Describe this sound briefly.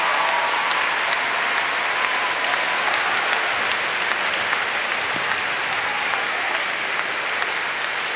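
Audience applauding steadily, a dense sustained clatter of many hands clapping at the close of a speech.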